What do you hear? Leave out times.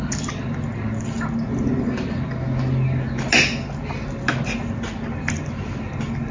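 Close-miked chewing and wet mouth clicks, with a fork scraping and clicking against the plate as it digs into the food. There are several sharp clicks.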